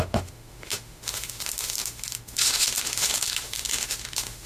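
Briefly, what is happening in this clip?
Foil trading-card pack wrapper being crinkled and torn open by hand.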